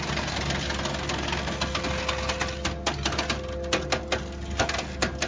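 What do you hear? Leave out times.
Y81 hydraulic scrap metal baler at work: a steady low machine hum, with a run of sharp cracks and snaps as scrap metal is crushed in the press.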